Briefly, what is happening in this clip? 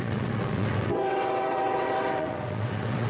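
Freight train passing on jointed rail, with the steady rumble and clack of covered hopper cars.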